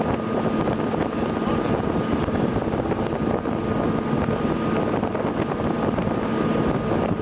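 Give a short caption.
Rigid inflatable boat's engine running steadily at speed.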